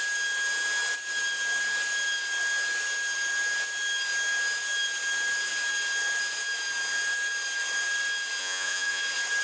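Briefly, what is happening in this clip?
BIAX TVD 3-100/2 oil-free pneumatic high-speed grinder running at about 100,000 rpm with a carbide burr deburring metal edges.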